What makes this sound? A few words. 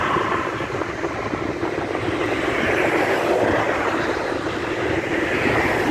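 wind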